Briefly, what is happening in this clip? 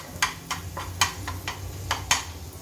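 A steel spoon stirring a thick onion-tomato masala in a pressure cooker pot, clinking and scraping against the metal sides again and again.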